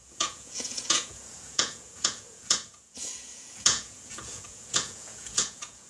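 Kitchen knife slicing button mushrooms on a wooden cutting board, each cut ending in a sharp knock of the blade on the wood: about ten knocks at an uneven pace.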